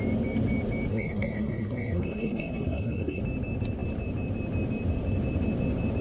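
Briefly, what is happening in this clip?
Glider variometer beeping.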